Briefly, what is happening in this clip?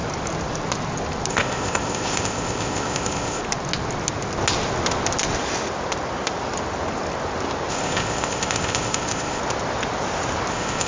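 Small campfire crackling quietly: a steady low hiss with irregular sharp pops and clicks, a few louder than the rest.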